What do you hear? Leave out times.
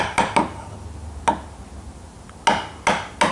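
A chisel being tapped lightly to chop vertically down through the waste at the shoulder of a dovetail tail.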